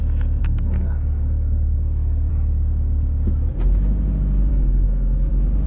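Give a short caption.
Motorhome engine idling while stopped.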